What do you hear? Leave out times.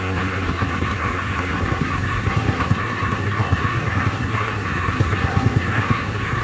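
Engine of an E-12NK single-seat ultralight aircraft running with its propeller turning.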